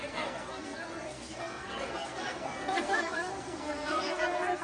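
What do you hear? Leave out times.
Crowd chatter: many people talking over one another, with no single clear voice.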